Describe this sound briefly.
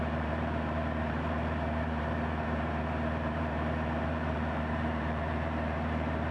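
Van's RV-7 light aircraft's piston engine and propeller droning steadily at an even pitch in cruise flight, heard inside the cockpit.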